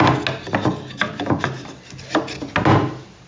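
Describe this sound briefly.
A plywood reference piece being handled and set into a wooden miter-gauge fixture on a table saw: a string of sharp wooden knocks and rubs.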